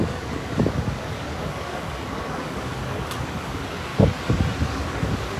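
Wind buffeting the microphone in a steady rush, with a few low gusts about half a second in and again near the end.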